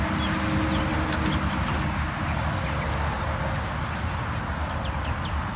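Outdoor ambience with a steady low rumble and a few faint, short bird chirps near the start.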